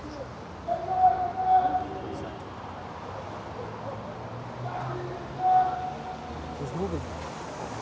COUCOU LES NAUFRAGES !
Captured by Oscar Inzo